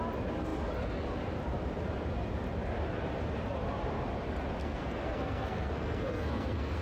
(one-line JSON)
{"title": "Areos, Athina, Greece - Hadrian's Library", "date": "2021-10-29 19:30:00", "description": "Standing in one of the busiest locations of Hadrian's Library, during a rush hour.", "latitude": "37.98", "longitude": "23.73", "altitude": "69", "timezone": "Europe/Athens"}